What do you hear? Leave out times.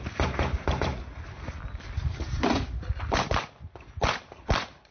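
Rapid pistol fire from an Open-division race gun during a timed stage, shots mostly in quick pairs with short gaps between strings.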